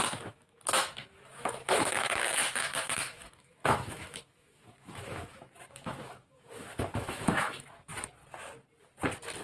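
Cardboard shipping box being pulled and torn open by hand: a run of irregular tearing and scraping bursts, the longest and loudest lasting about a second and a half from about one and a half seconds in, then smaller rustles.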